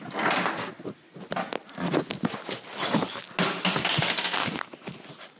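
Handling noises: irregular rustling with scattered light clicks and knocks, quieting over the last second or so.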